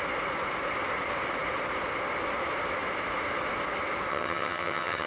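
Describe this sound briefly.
Two JR DD51 diesel-hydraulic locomotives, coupled together, running their diesel engines as they haul a heavy rail-transport train slowly past.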